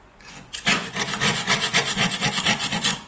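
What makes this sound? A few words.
wire brush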